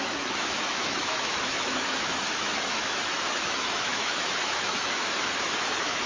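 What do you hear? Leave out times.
Steady rush of water from a small waterfall cascading over rocks into a shallow pool.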